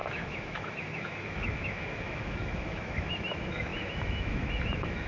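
Birds calling in short, quickly repeated chirps, over a low rumbling noise that grows about one and a half seconds in.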